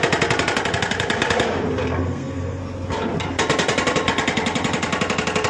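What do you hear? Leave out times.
Hydraulic rock breaker on a JCB 3DX backhoe loader hammering into a concrete surface with rapid, evenly spaced blows.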